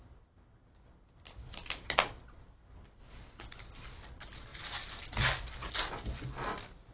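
Foil baseball card pack wrappers crinkling and tearing as packs are handled and ripped open, after a few sharp clicks about two seconds in.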